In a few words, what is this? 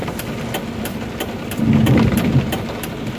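windscreen wipers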